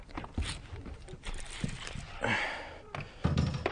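Fishing reel being cranked during a fight with a hooked largemouth bass, its gears giving a run of quick clicks, with a louder low thump near the end.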